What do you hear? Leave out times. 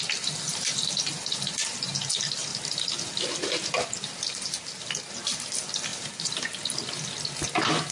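Hot oil in a pan sizzling faintly.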